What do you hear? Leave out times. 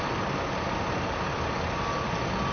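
Heavy truck engine running with a backup alarm beeping steadily.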